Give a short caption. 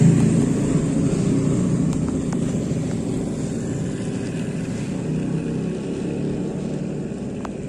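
Battery-powered toy train running on a plastic track: its small electric motor and gears whir while the plastic wheels rattle over the rails.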